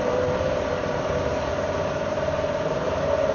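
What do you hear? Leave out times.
Fire engine running with a steady hum amid a crowd's indistinct voices.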